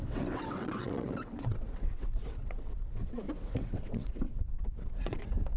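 Scattered knocks and clicks of kayak gear being handled on a wooden dock, over a low wind rumble on the microphone.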